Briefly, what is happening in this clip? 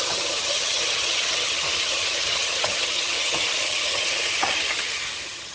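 Diced pheasant sizzling as it browns in hot oil in a deep pan, stirred with a wooden spoon.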